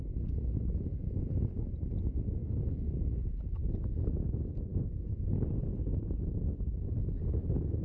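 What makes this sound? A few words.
wind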